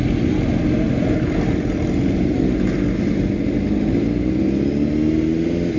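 A 2006 Honda CBR600RR's inline-four engine runs at low revs as the bike rolls slowly. Its pitch rises a little about five seconds in.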